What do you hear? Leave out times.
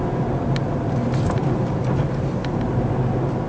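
Car engine and tyre noise heard from inside the cabin while driving: a steady drone with a low engine hum.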